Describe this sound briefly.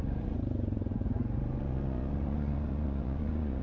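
ATV engine running on a dirt trail, heard up close from the machine itself. Its pitch rises and falls several times as the throttle is opened and eased off.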